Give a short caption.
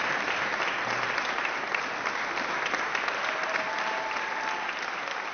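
Audience applauding steadily.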